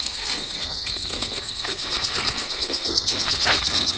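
Insect chorus: a steady high trill with a fast, even pulse.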